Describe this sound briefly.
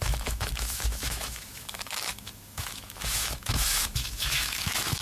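Printed map paper being handled and pressed flat by hand, crinkling and crackling with many sharp snaps.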